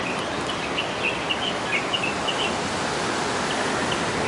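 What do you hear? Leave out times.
Steady rushing of surf breaking on a rocky shore.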